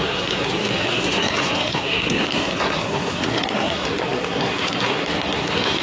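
Wood campfire crackling, with sharp pops scattered throughout, and faint bird calls in the background.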